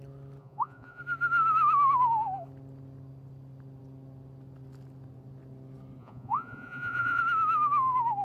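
Two whistled owl-call imitations, a few seconds apart. Each one leaps up sharply, then slides slowly downward with a quaver over about two seconds. A faint steady hum runs underneath.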